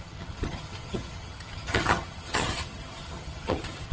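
Two heavy footsteps on a floor, then a wooden interior door being opened, with two scraping, rattling sounds about halfway through and a short knock near the end.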